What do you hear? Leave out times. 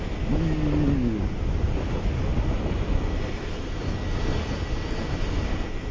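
Heavy wind rush over a helmet-mounted camera as a Yamaha Fazer 150 motorcycle cruises at highway speed, with its engine running steadily beneath the wind.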